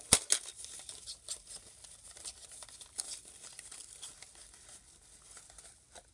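Small cosmetics package being opened by hand: two sharp clicks in the first half second, then faint crinkling and rustling of packaging.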